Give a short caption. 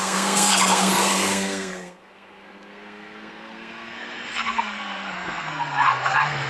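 Volkswagen Golf hatchback driven hard through tight bends: the engine note climbs and falls over and over as it accelerates, shifts and brakes, with tyres squealing in the corners. The sound breaks off abruptly a few times where shots are cut together.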